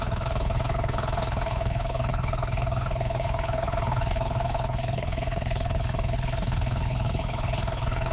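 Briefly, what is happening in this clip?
Motor-generator set running steadily with a constant hum, powering an electric fan heater running close by.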